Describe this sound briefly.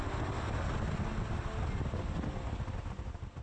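Steady rush of an Antonov An-225 Mriya's six turbofan engines in flight, mixed with wind on the microphone.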